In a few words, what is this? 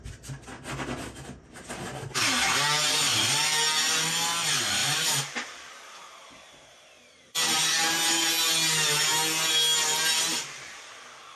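circular saw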